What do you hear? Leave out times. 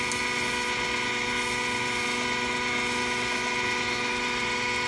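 Steady electric hum of a tumbler cup turner's small motor, with a few faint ticks as the tape is handled.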